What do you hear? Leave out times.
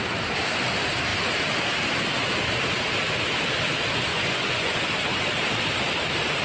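Steady rushing of a waterfall about ten metres high.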